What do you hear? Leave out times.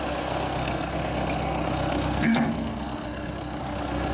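1992 JCB 214 backhoe loader's diesel engine idling steadily, with a few sharp clicks.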